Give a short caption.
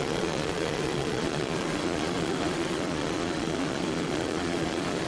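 Strapping extrusion line running: a steady, unchanging machine hum and whir from the roller stands and their drive motors.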